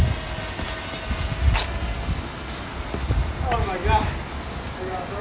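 Outdoor street sound recorded while walking: low rumbling bursts on the phone's microphone, loudest at the start, and a single sharp click about one and a half seconds in. Near the end someone nearby talks in a high voice.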